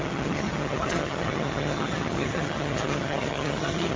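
Range Rover SUV engine idling, a low steady rumble, with a few sharp clicks: one about a second in and two close together near three seconds.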